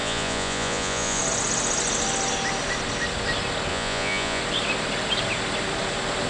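Truck-mounted aerial work platform running steadily as its boom raises the basket, with faint birds chirping. The sound cuts off shortly before the end.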